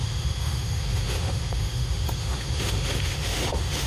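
Steady low rumble of wind on the microphone outdoors, with scattered faint clicks and one short squeak about three and a half seconds in.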